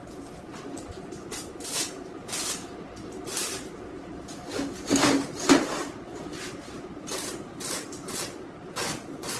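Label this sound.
welder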